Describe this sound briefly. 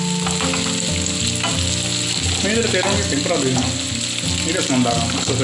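Sliced onions and green chillies sizzling steadily in hot oil in a nonstick frying pan, stirred with a wooden spoon, with small scrapes and clicks of the spoon.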